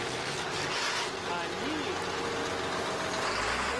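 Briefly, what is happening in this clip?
Longtail boat engine running steadily under way.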